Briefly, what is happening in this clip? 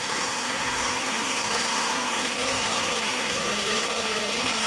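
Scroll saw running with a spiral blade, cutting through a solid wooden cylinder.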